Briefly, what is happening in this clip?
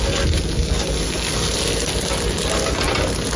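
Split bread rolls toasting on a hot griddle pan, a light crackling sizzle, with a few sharp clicks as they are handled and turned over.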